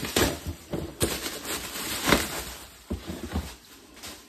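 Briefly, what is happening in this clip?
Bubble wrap and plastic packaging being pulled off a cardboard kit box and crumpled by hand.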